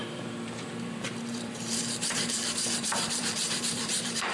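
A bristle brush scrubbed back and forth over freshly welded heat exchanger tube-to-tubesheet joints. The rapid scratchy strokes, about five a second, start about two seconds in and stop just before the end.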